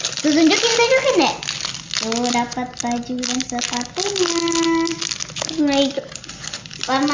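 Clear plastic toy wrapper crinkling and rustling in a child's hands as it is pulled and torn open, under children's voices calling out and a held sung note.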